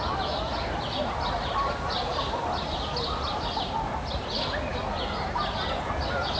Westufer des Orankesees, Orankestrand, Berlin, Germany - Kids enjoying open air swimming heard from across the lake
Such beautiful warm weather - 28C, sun and blue sky. Kids enjoying open air swimming pools is one of Berlin's definitive summer sounds. Regularly mentioned as a favourite. The loudspeaker announcements reverberate around the lake.